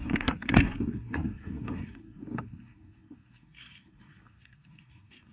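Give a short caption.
Knocks and rattles against the plastic hull of a Hobie Compass fishing kayak while a small speckled trout is handled and unhooked from a lure.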